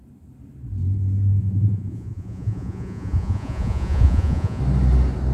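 Low engine rumble of a motor vehicle, starting about a second in and growing fuller toward the end.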